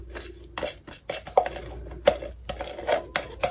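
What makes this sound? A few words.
cat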